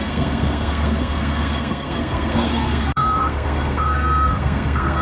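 Caterpillar single-drum road roller's diesel engine running steadily. From about halfway through, its reversing alarm beeps about once a second.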